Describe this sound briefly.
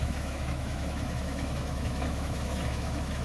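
Tractor diesel engine running steadily under load while its front-mounted reaper-binder cuts and bundles standing wheat.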